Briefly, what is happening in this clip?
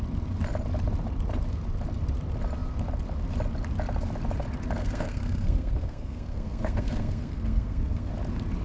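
Early-1970s Peugeot UJ-10 ten-speed bicycle rolling along: a steady low rumble of tyres on the trail, with scattered light clicks and rattles from the bike.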